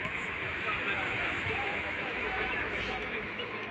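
Indistinct distant voices, several at once, over a steady outdoor background noise.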